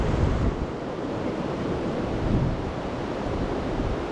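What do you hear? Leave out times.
Steady rush of river current.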